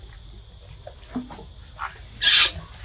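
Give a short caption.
Baby macaque.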